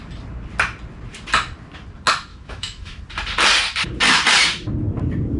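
Metal hand tools knocking and clanking on a bare diesel engine block: a few sharp clanks, then two short, harsh rasping bursts about three and a half seconds in, followed by a low rumble.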